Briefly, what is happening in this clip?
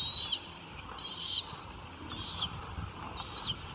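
A bird of prey calling.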